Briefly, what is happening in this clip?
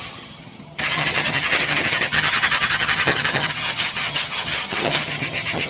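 Wooden parquet board edge being sanded by hand in rapid, even back-and-forth strokes.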